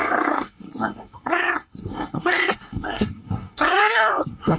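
A domestic cat meowing repeatedly, about five calls, the last a long meow near the end that rises and then falls in pitch.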